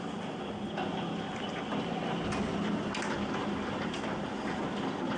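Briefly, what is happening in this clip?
Steady rain noise from a heavy thunderstorm downpour, with a few short sharp knocks.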